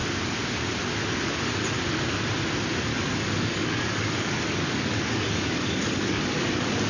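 Steady low rumble of vehicle traffic and running engines, even in level throughout, with a spoken word just before the end.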